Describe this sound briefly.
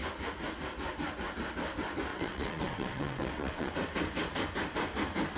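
Steam locomotive working hard as it approaches from a distance.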